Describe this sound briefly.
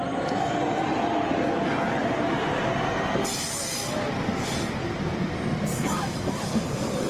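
Southeastern electric multiple unit departing and passing close by, a steady rumble of wheels on rail with traction noise.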